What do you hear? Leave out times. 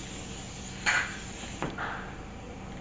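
Dental surgical suction hissing steadily.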